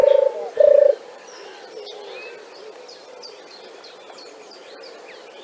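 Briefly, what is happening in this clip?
European turtle dove purring.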